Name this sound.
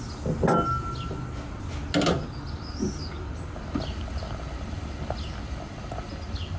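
knocking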